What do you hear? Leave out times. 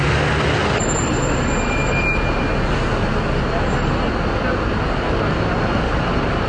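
City street noise.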